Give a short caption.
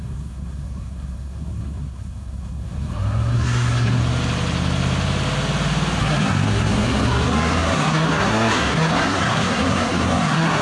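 2009 Chevrolet Silverado's 5.3-litre V8 pickup engine under hard acceleration.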